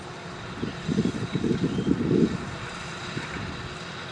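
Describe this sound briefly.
Kubota DC-93 rice combine harvester running steadily as it drives through the paddy cutting rice.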